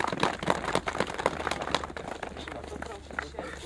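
Audience applauding, densest in the first two seconds and then thinning out.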